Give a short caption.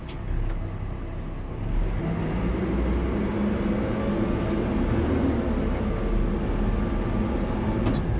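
Caterpillar 420F IT backhoe loader's diesel engine running under load as the machine drives around.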